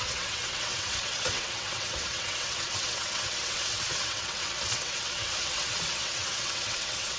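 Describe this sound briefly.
Sliced chicken breast sizzling steadily in hot oil in a nonstick wok, stir-fried with a plastic slotted spatula that scrapes and taps against the pan in short scattered clicks.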